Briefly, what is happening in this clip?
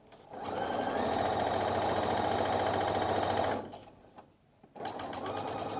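Electric Brother household sewing machine stitching through fabric and binding tape in three runs, stopping briefly between them. Each run winds up in pitch as it starts.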